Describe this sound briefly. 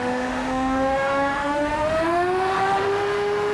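Turbocharged Toyota Supra 2JZ inline-six pulled hard under load on a chassis dyno.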